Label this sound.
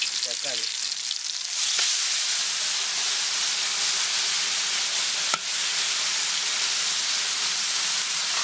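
frying food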